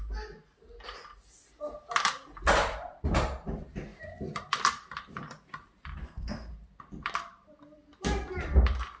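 Irregular footsteps and handling knocks from a hand-held phone carried through small rooms: low thuds mixed with sharp clicks.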